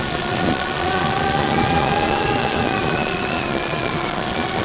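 Bixler 3 RC plane's brushless electric motor and pusher propeller whining in flight, over a rush of wind noise. The pitch rises a little about halfway through, then settles back down.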